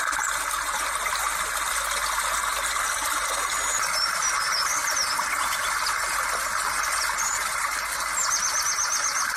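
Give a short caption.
Nature ambience track: birds chirping and trilling over a steady trickle of running water.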